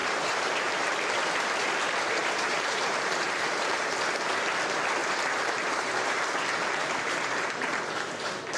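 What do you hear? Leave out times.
Concert audience applauding steadily, welcoming the soloists onto the stage.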